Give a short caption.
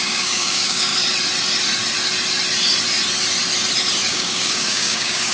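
Ridgid 16-gallon 6.5 peak HP wet/dry shop vacuum running steadily, air rushing into the slim crevice nozzle as it is drawn over car floor carpet.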